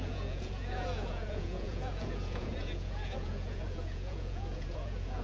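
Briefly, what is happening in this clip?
A crowd of men talking and shouting over one another while they force a metal gate, over a steady low rumble.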